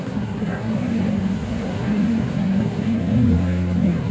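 A motor vehicle's engine running, its note shifting slightly about halfway through and again near the end.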